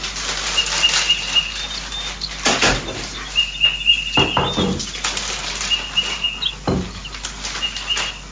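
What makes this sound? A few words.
jay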